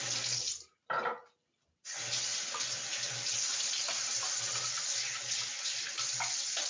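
Sink tap running while a face is rinsed after a razor pass. The water stops about half a second in, comes on briefly, then starts again and runs steadily.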